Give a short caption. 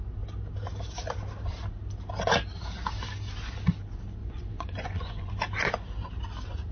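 Cardboard watch packaging being handled: a printed card sleeve slid off the inner box and the box's flaps pulled open, with papery scraping and rubbing and a few sharp taps.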